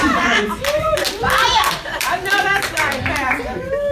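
Irregular hand clapping mixed with voices calling out.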